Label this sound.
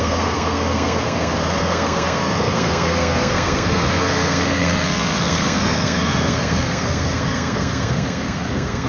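tractor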